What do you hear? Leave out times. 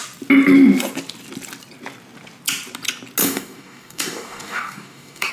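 Close-miked chewing of buttery corn on the cob: a string of short wet smacks and mouth clicks.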